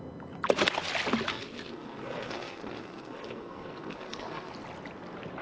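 Brief splashing of water against a kayak about a second in, then a faint, steady wash of water noise.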